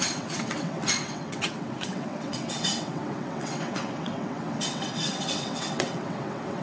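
A kitchen knife cutting through a scaled razorfish on a plastic cutting board: a string of sharp, ringing clicks and crunches as the blade works through scales and bone, over a steady kitchen background.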